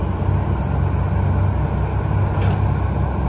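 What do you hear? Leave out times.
Heavy diesel engine of earthmoving machinery running steadily, a loud low drone with rattly noise over it.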